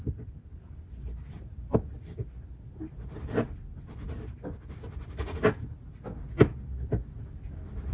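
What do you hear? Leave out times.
A cleaver trimming the crusts off slices of white bread on a plastic cutting board: faint scratchy crunching as the blade cuts through the crust, broken by irregular sharp knocks of the blade against the board.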